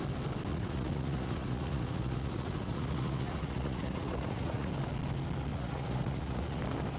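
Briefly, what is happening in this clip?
Helicopter in cruising flight heard from inside the cabin: a loud, steady drone of engine and rotor with a strong low hum.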